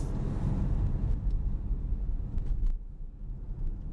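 Hyundai Santa Fe driving on the road, heard from inside the cabin: a steady low rumble of engine and tyre noise, with a few faint clicks.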